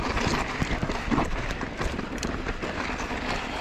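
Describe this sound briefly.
Mountain bike rolling over a rocky gravel trail: tyres crunching and the bike rattling, with scattered sharp knocks.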